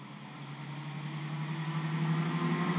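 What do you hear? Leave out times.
A 1978 Datsun 210 driving past. Its engine and exhaust grow louder as it approaches.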